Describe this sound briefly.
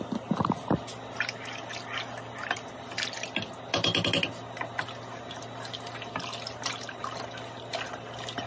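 Dye water dripping and splashing as a wig is worked in pots of dye, over a steady low hum.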